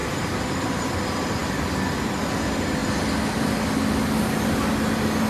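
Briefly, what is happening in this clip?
Hydraulic horizontal baler running: a steady machine drone with a few held tones that come and go above it.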